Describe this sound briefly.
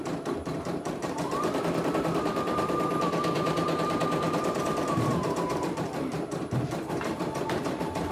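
Computerized single-needle embroidery machine stitching a test design, a rapid even clatter of the needle with the motor's whine.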